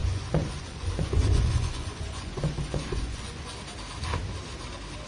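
Felt-tip marker writing on a whiteboard: faint scratching strokes with a few light ticks as the letters are formed.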